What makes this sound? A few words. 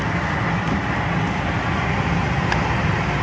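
shrink tunnel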